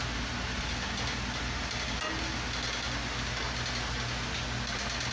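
Wooden spoon stirring vegetables in a stainless steel pan over a faint sizzle, with a sharp knock of the spoon against the pan about two seconds in and small scraping ticks near the end. A steady low hum runs underneath.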